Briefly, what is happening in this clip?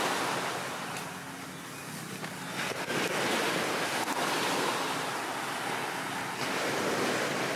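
Small waves washing onto a sand beach.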